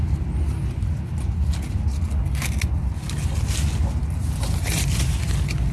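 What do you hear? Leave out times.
Scattered sharp clicks, snaps and rustles from hands and tools working among bougainvillea branches, over a steady low rumble.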